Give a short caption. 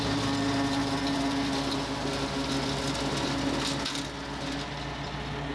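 John Deere utility tractor engine running steadily while it drives a rotary cutter mowing dry grass.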